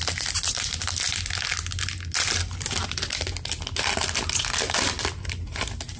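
Foil hockey card pack wrapper crinkling and tearing open in the hands, a run of crackly rustles with the loudest rips about two and a half seconds in and again about five seconds in.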